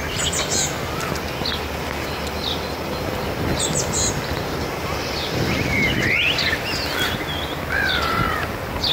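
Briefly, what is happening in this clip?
Birdsong outdoors: many short chirps and whistles from several small birds, scattered throughout.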